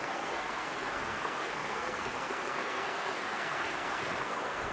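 Shallow rocky river rushing steadily over stones and small rapids, heard up close.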